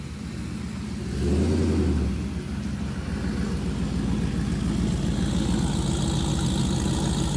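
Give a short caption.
Built 5.4-litre V8 of a Ford F-150 SVT Lightning with a 2.9-litre Whipple supercharger, running loud as the truck pulls forward at low speed.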